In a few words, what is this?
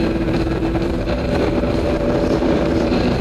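motorcycle engine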